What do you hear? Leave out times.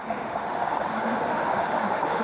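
Small mountain creek running and gurgling over logs and rocks.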